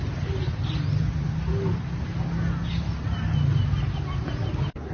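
Birds calling with short chirps, including a quick run of even repeated notes about two thirds of the way in, over a steady low hum. The sound drops out for an instant near the end.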